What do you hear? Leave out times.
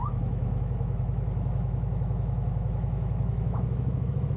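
Police motorcycle's engine running at highway speed.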